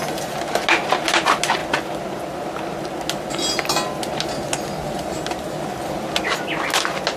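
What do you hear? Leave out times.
Wood fire inside a train kiln firing at about 1200 °C: irregular sharp crackles and pops over a steady rush of burning, heard through an open side stoking port while a metal poker works in the opening.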